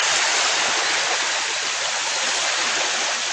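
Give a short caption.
Small waves lapping at a river bank.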